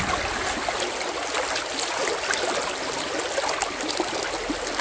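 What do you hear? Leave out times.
Shallow rocky stream running over stones: a steady rush of moving water.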